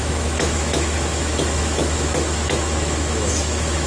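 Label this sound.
hum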